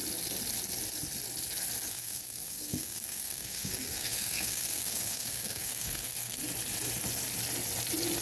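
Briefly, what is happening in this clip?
Bacon-wrapped meatloaf patties frying in hot grease in a skillet, a steady crackling sizzle.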